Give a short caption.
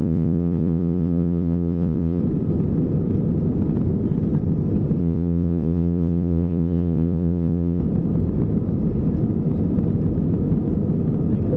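Airbus A320 on its takeoff roll and climb-out, heard from inside the cabin: a steady, loud engine and airflow noise at takeoff power, deep and even.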